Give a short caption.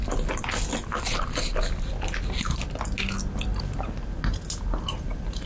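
Close-miked chewing of raw herring, many quick wet clicks and crunches in a steady run.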